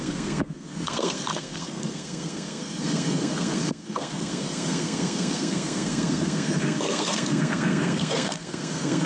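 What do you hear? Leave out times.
A small bass splashing and sloshing at the surface on a fishing line as it is reeled in and pulled into the shallows. Sharp clicks and rustles from the rod, reel and hands handling the line sound throughout.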